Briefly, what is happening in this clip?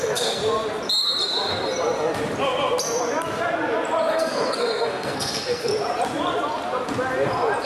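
Basketball being dribbled on a hardwood gym floor during live play, with players' voices echoing in the large hall and a couple of brief high-pitched squeaks.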